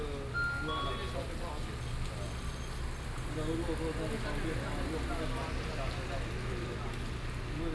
Yilan City, Taiwan - Rainy Day
In the convenience store door, Rainy Day, Voice traffic on the street, Voice conversations between young people, Binaural recordings, Zoom H4n+ Soundman OKM II